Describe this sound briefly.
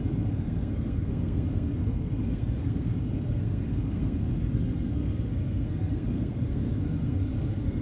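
Steady low cabin rumble inside a Boeing 737-900ER in flight: its CFM56-7B turbofan engines running, along with airflow over the fuselage, heard from a window seat by the wing.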